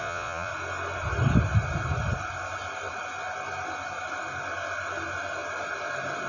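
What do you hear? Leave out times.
Paratha frying in oil on a hot iron tawa, giving a steady low sizzle.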